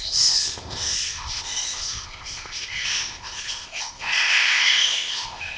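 Many small aviary birds chirping and calling together, with one louder rasping sound lasting about a second, just after four seconds in.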